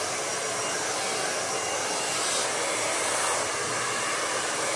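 Hand-held hair dryer blowing, a steady rushing noise of air.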